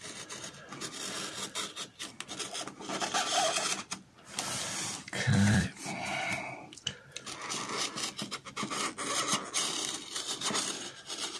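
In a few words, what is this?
utility knife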